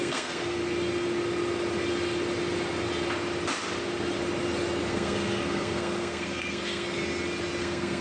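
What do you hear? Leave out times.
Hydraulic power unit of a large urethane-pad forming press running with a steady hum, with a few sharp clicks and knocks as aluminium sheet parts are handled.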